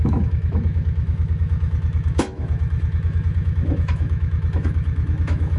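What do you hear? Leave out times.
Small utility vehicle's engine idling with a steady, even pulse.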